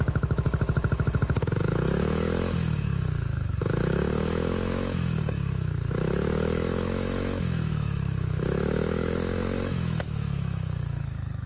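2004 Yamaha Grand Majesty 250's liquid-cooled four-stroke single-cylinder engine running through an aftermarket stainless slip-on muffler: an even idle, then four throttle blips, each rising and falling in pitch, and back to idle.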